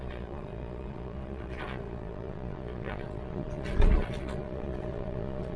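Tram running hum heard from the driver's cab, with a few light clicks and one short loud thump about three and a half seconds in. After the thump a steady tone comes through more strongly.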